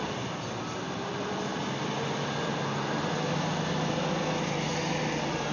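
Off-road vehicle's engine running steadily on a wet dirt track, a faint, slightly wavering whine over a broad, even hiss.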